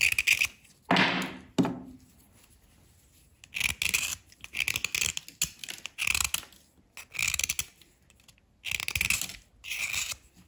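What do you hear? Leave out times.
Dry scraping strokes across a chalky white bar, shaving off powdery flakes.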